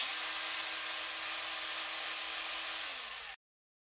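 A small Stihl battery-powered garden tool running with no load: it starts at once, runs steadily for about three seconds with a steady whine, begins to slow and then cuts off abruptly.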